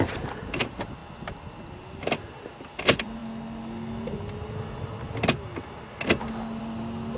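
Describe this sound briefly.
Starter cranking a Buick Regal's 3.8-litre V6 in an even, steady rhythm without it catching.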